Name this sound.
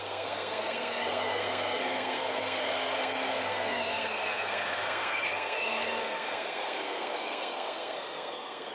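miter saw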